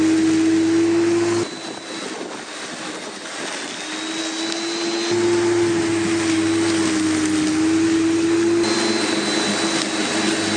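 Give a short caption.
Parkside PRM 1300 A1 electric lawnmower's 1300 W motor running with a steady whine as it cuts grass.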